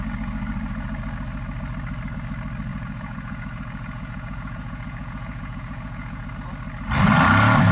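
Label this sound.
car engine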